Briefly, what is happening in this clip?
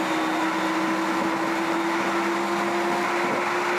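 Steady drone of a car driving, heard from inside the cabin: engine hum and road noise.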